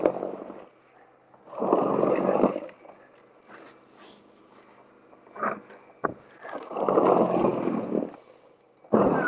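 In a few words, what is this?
snow blower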